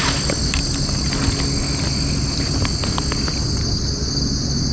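Steady high-pitched chorus of insects such as crickets trilling without a break, with a few faint ticks as a spinning reel is cranked.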